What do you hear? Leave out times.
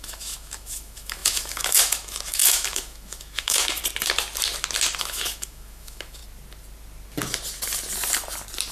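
Clear plastic packaging bag crinkling and rustling in bursts as it is pulled and peeled off a small handheld camera.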